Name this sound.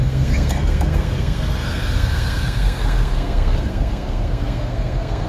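truck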